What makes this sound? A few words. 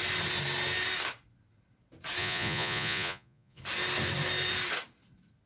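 drill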